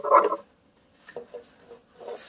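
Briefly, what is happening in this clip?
Horizontal window-blind slats and rail clicking and clattering in irregular bursts as the blind is taken apart by hand.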